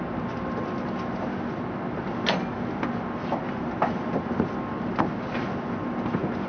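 Steady rumble and hum inside an N700A Shinkansen car as it comes to a stop at a station, with a few sharp clicks and knocks about halfway through.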